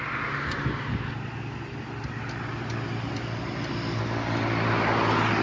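Motor vehicle engine running with a steady low hum under road noise, growing louder and rising slightly in pitch over the last two seconds.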